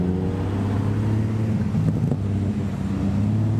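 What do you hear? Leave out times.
Several cars accelerating one after another, their engine notes climbing in pitch and dropping sharply at each upshift, with two or more engines often heard at once.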